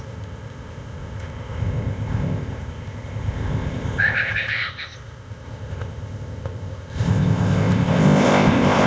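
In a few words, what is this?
pickup truck engine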